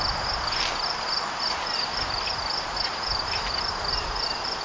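Outdoor ambience: a steady rustling hiss with a low, uneven rumble of wind on the microphone, and an insect chirping in an even rhythm of about three chirps a second.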